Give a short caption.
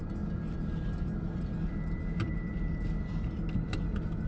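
Car interior noise while driving: a steady low engine and road rumble, with a few short clicks and rustles from a paper takeout bag and fork.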